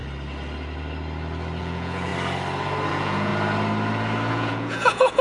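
BMW E46 with an aftermarket valved exhaust accelerating, heard from inside the cabin. The engine note climbs steadily in pitch and loudness for about four seconds, then eases off.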